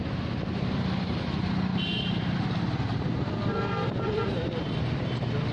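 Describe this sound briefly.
A motor vehicle's engine runs steadily on the move, with road noise, through city traffic. Short vehicle horn toots sound several times.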